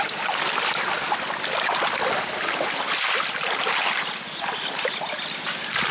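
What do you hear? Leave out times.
Shallow muddy water splashing and sloshing in irregular bursts as a bamboo plunge basket is pushed down into it and a hand gropes inside the basket for fish, with short pauses in between.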